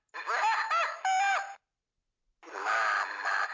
Speech > Solo speech
Topo Gigio - Peluche parlante anni '90
A classic italian vintage stuffed puppet talking pressing his left hand. Recorded in studio with a Behringer B-5 and Presonus Audiobox 22VSL
gigio, stuffed, puppet, peluche, pupazzo, topo